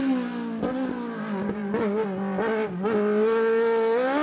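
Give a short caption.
Single-seater race car engine revving hard, its pitch climbing and dropping over and over in short bursts as the car accelerates and brakes between cone chicanes.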